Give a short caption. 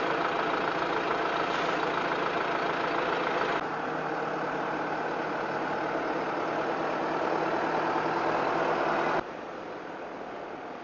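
Diesel engine of a backhoe loader running steadily at idle.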